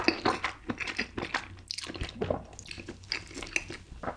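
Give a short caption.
Close-miked eating sounds: slurping and chewing spicy stir-fried Buldak noodles, wet mouth smacks and clicks.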